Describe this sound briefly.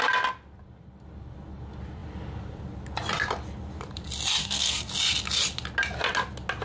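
Plastic toy knife sawing through velcro-joined plastic toy food.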